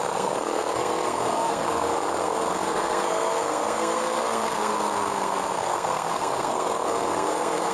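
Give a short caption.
Motorcycle engine heard onboard while riding, its revs rising and falling again and again as it accelerates out of bends and eases off into them, over a steady rush of wind.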